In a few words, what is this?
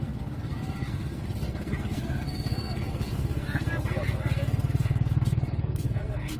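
motorbike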